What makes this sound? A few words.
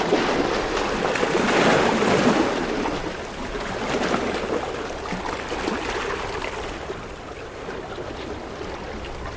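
sea waves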